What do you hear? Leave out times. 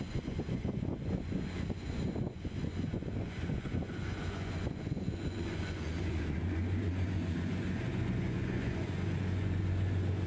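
A DXB-class diesel-electric locomotive hauling a freight train approaches and passes.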